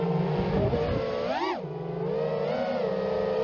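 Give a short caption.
FPV racing quadcopter's brushless motors whining as heard from its onboard camera, the pitch swinging up and down with the throttle.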